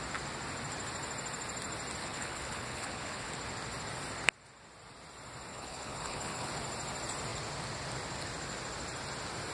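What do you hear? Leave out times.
Steady, even rushing background noise with two sharp clicks.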